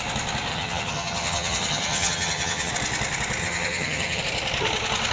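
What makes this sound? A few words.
hammer, concrete mixer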